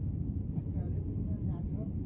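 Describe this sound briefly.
Steady cabin noise of an airliner in flight: a low, even roar of jet engines and airflow.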